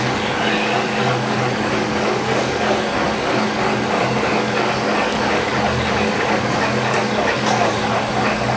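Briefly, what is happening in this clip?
Colour office copier running a copy job.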